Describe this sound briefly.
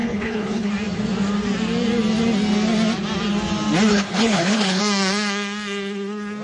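Motocross bike engines on track during a race session, revving up and down in quick waves as riders throttle on and off.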